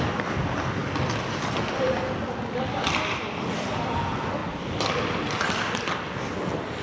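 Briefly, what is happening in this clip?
Ice hockey play in a large indoor rink: a steady rush of skate blades scraping the ice, with scattered sharp clacks of sticks and puck.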